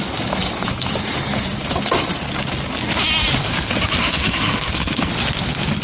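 A sheep bleating once, faint and quavering, about two and a half seconds in, with a single light tick a little before it.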